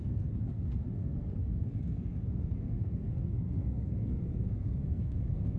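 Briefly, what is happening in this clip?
Steady low rumble inside the cabin of an Airbus A330-300 descending on approach: engine and airflow noise, with a faint steady hum and a few light clicks.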